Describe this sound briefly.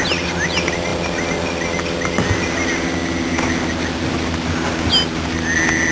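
Bird calls in open country.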